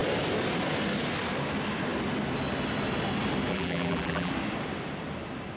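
A Tohoku Shinkansen E5 series train passing through a station at over 300 km/h: a loud rush of air and wheel noise that swells quickly, holds for several seconds with a faint high whine, then eases off as the train goes away.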